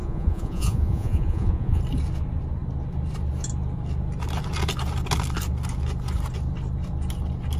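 Close-up chewing of crispy fried chicken nuggets: wet crunching and crackling, densest about halfway through and again near the end.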